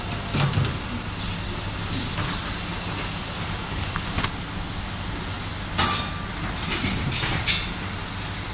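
Automatic filter integrity tester running a bubble point test on a PTFE filter cartridge: a steady low hum, broken by short hisses of compressed air and a few sharp clicks of its valves.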